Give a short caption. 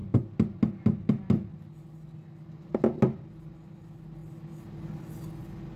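Rapid, even tapping of the wooden end of a hammer handle on the aluminium grille of a B&O speaker cover, knocking out a dent from a drop.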